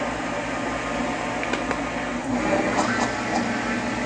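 Electric blender running steadily, whipping milk, garlic and oil into a thick garlic cream. Its hum shifts in pitch about halfway through.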